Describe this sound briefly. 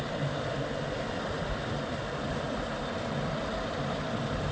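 Diesel engine of a 2013 Kenworth T800 tractor truck running steadily.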